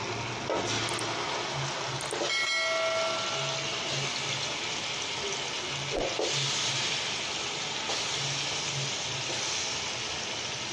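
Marinated chicken pieces sizzling in hot oil in a metal kadhai as they are laid in, with a few sharp knocks against the pan and a brief metallic ring about two and a half seconds in.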